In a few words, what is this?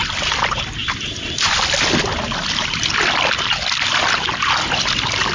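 water splashing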